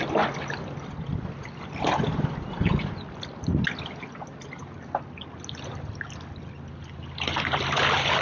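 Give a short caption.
Small waves lapping and sloshing against shoreline rocks, in irregular surges, with a few stronger washes.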